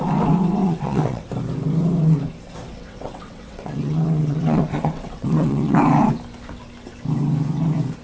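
Small dog growling: about five short, low growls, each under a second long, with short pauses between them.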